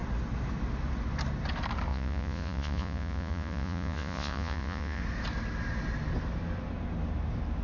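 Steady traffic noise of cars going by on a multi-lane highway, with a handful of sharp clicks and knocks between about one and a half and five and a half seconds in.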